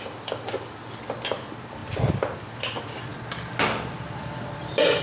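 Spatula scraping and clicking against the inside wall of a metal cake tin as it is run around the rim to loosen a baked sponge for turning out. A run of light, irregular ticks, with a sharper knock near the end.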